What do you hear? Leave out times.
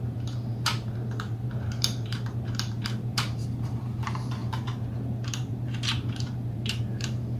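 Irregular sharp plastic clicks and taps from a plastic model railway passenger coach being handled and turned over in the hands, its bogies and body knocking against fingers. A steady low hum runs underneath.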